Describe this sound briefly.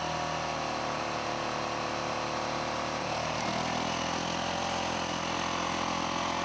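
Boston Dynamics LS3 walking robot's onboard engine and hydraulic power unit running in a loud, steady drone, its pitch rising and falling as it works.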